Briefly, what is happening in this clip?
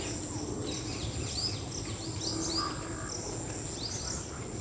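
Birds calling.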